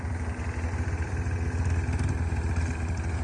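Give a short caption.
Harley-Davidson motorcycle's V-twin engine running steadily.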